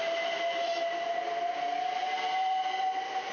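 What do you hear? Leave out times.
London Midland Class 350 Desiro electric multiple unit moving past, its traction motors giving a whine that rises steadily in pitch as it gathers speed, over the noise of the wheels on the rails.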